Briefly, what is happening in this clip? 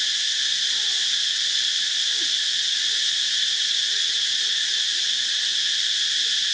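Steady high-pitched chorus of insects droning without a break.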